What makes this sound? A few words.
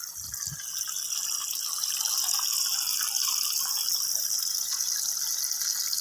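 irrigation water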